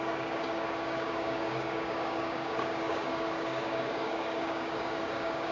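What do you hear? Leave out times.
Ground beef and bell pepper sizzling in oil in a nonstick pan as it is stirred with a spatula, over a steady mechanical hum of constant pitch.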